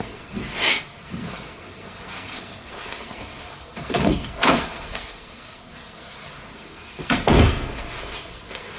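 Interior doors being handled: a few light knocks, then a pair of thuds about halfway, and a loud thud of a door shutting near the end.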